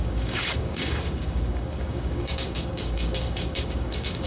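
Stiff Polaroid-style photo cards being handled: a short brushing slide, a sharp snap about a second in, then a run of quick light clicks, a few a second, as the cards are shuffled through.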